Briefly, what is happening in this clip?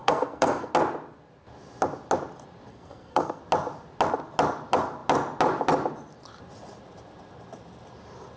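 A soft-faced mallet knocks wooden loose tenons into tight-fitting, CNC-cut mortises and taps the mating board down onto them. The knocks on wood come in quick runs of several strikes.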